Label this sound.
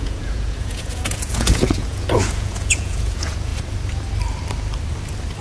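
animal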